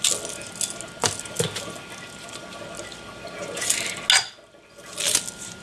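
Light kitchen handling: a few soft taps and rustles as green onion stalks are picked up and laid on a wooden cutting board, with one sharper click past the middle.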